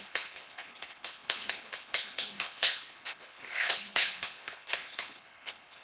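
Quick series of sharp taps, about four a second, stopping about three seconds in; a short scrape and a few more taps follow around the four-second mark.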